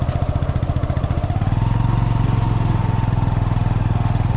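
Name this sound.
engine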